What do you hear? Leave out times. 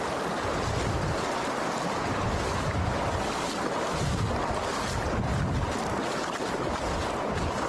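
Steady rush of river water and splashing as a motorcycle's front wheel wades through a shallow, rocky river, with wind rumbling on the microphone.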